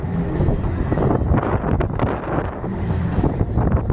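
Huss Break Dance 1 fairground ride spinning, heard from on board a car: a steady, loud rumble of the ride in motion mixed with wind rushing over the microphone.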